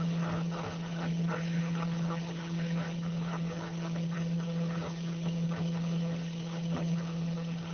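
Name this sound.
CNC router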